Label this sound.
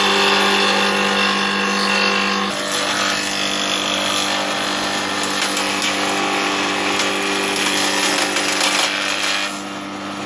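power tool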